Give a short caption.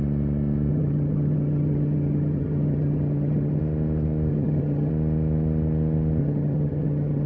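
A 2023 Yamaha XSR900's three-cylinder engine running through a Spark aftermarket exhaust while riding.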